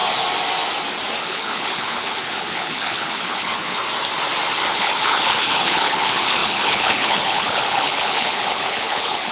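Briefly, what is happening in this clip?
Tomy Plarail D51 toy steam locomotive running on its plastic track: a steady hissing buzz from the battery motor and gearing.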